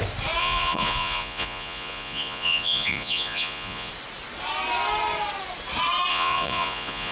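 Goat kid bleating three times: one call near the start and two in close succession past the middle, with a few short high chirps in between.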